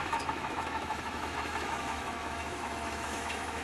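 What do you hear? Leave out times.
Heavy diesel earthmoving machinery running steadily, with a few knocks.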